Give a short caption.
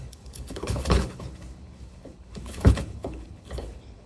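Knife blade and steel bench vise being handled: light metal clicks and knocks as the blade is set in the vise's slot and its thumb-knob clamps are worked.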